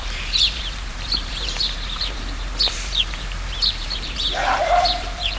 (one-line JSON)
{"title": "Pothières, France - Silo", "date": "2017-07-31 14:20:00", "description": "Near a big wheat silo, rain is trickling from a metallic wall. Just near, some small dogs are barking at every fly taking flight. Sparrows are singing.", "latitude": "47.92", "longitude": "4.52", "altitude": "196", "timezone": "Europe/Paris"}